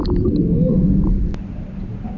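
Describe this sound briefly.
Muffled underwater sound through a camera's waterproof housing: a steady low rumble of water, with a few knocks and short squeaks.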